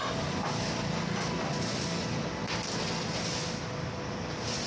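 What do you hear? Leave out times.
Arc welding on a steel gate frame: a few sharp cracks in the first part of the clip as the arc is struck, over a steady hum.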